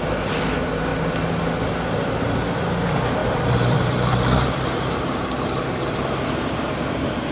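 SHERP amphibious ATV's diesel engine running steadily as the machine pulls out of the water onto the bank, swelling a little about four seconds in.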